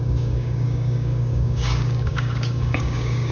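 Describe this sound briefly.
A steady low hum.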